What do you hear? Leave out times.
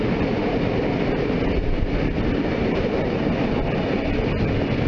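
Freight train of tank wagons rolling past close by on the rails, behind an EWS Class 66 diesel locomotive that is just passing as the sound begins.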